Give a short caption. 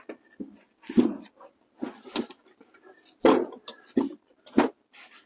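Scattered knocks and clinks as a Suzuki TS185 engine's crankcases and hand tools are handled on a workbench, during removal of the case bolts. Several sharper knocks.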